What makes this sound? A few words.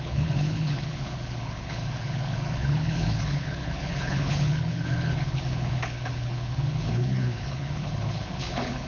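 jeep engine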